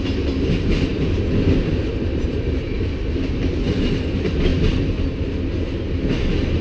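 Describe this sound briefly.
Freight cars of a CN manifest train, autoracks and a tank car, rolling steadily past: a continuous low noise of steel wheels running on the rails.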